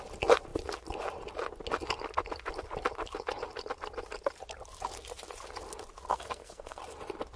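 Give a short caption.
Close-miked biting and chewing of crispy fried chicken, the crust crunching and crackling in repeated bites.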